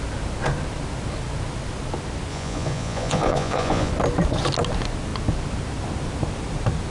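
Camera handling noise: a faint click, then a cluster of sharp clicks and knocks lasting about two seconds midway, over a faint steady hiss.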